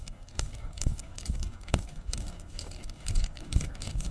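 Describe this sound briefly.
Handling noise from a camera worn on a dog's collar as the dog moves: dense crackling and scratching clicks of the camera and collar rubbing against fur.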